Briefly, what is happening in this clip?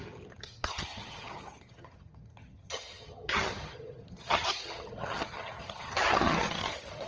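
Clear plastic packing tape being pulled off its roll in repeated crackling rips and wound around a plastic mailer bag, with the plastic crinkling between pulls.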